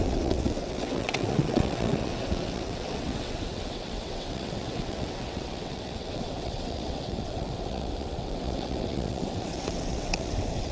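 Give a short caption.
Dog sled moving over snow.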